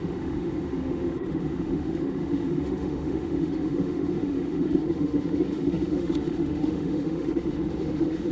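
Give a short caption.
Electric kettle heating water towards the boil.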